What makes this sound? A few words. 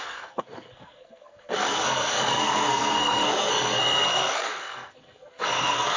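power tool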